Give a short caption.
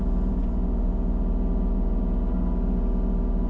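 An engine running steadily at a constant speed, with no revving.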